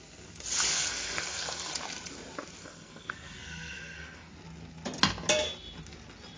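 Cooked mango dal poured into hot tempering oil in a pressure cooker, hissing sharply as it hits the oil about half a second in and then fading to a low sizzle. About four and a half seconds in, two sharp metal knocks, pot against the cooker.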